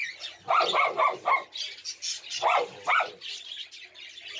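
Small dogs barking: a quick run of four barks about a second in, then two more a little before three seconds.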